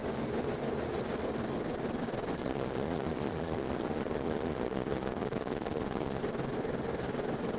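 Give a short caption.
Heavy storm rain and wind on a wooden nest box, heard through its microphone as a loud, steady, unbroken rush.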